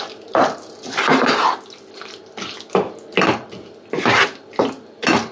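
Wooden spatula stirring and scraping a thick, wet potato-and-aubergine mash around a nonstick pan, in repeated strokes about once or twice a second.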